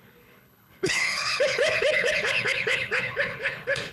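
Several men laughing together, starting about a second in after a short quiet pause, in quick repeated ha-ha pulses.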